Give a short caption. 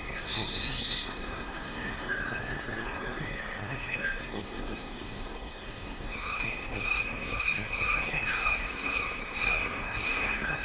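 Steady high-pitched chirring of insects.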